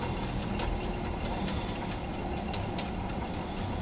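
Myford Super 7B lathe turning very slowly in back gear, its three-phase motor run from an inverter turned down to about 5 hertz: a steady low mechanical rumble from the drive and gear train, with a few faint clicks.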